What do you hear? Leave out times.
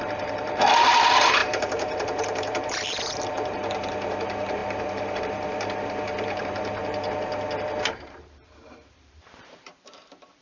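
Mini lathe motor and spindle running steadily while a cutter works into the bronze bushing of the tailstock casting.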